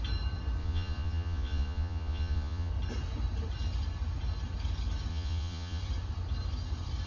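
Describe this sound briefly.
Union Pacific diesel locomotives moving slowly as a light-engine consist: a steady low engine rumble, with short, repeated high-pitched squeals from the wheels on the curve and switches.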